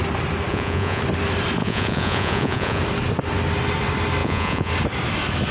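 Steady road and engine noise of a moving vehicle heard from inside it, with wind rushing past an open window.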